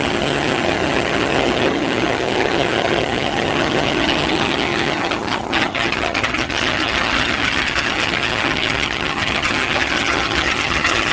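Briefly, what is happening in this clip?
Shvetsov ASh-82T fourteen-cylinder twin-row radial aircraft engine of an Ilyushin Il-14T running steadily on a ground run, its propeller turning; loud throughout.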